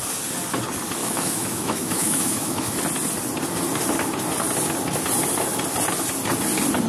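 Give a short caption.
Steam hissing from a 7¼-inch gauge GWR 1101 dock tank locomotive standing in steam, with a rumble and fine clicking of rail wheels.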